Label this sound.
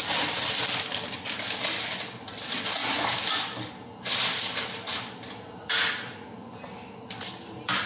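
plastic bag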